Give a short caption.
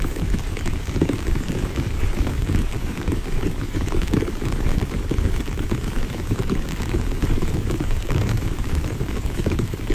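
Drizzling rain, a dense, irregular patter of drops with a deep rumble underneath, steady throughout.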